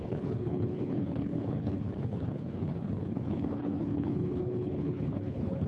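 Harley-Davidson motorcycle's V-twin engine running steadily at road speed, mixed with wind noise on the microphone.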